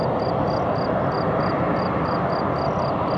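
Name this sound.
jet engine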